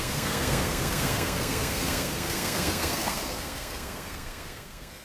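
Sea waves: a steady rush of surf that swells slightly a second or so in, then fades away toward the end.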